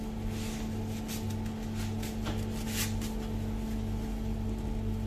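A steady low machine hum, with a few soft rustles and squishes as a cloth piping bag filled with meringue cream is handled and twisted shut.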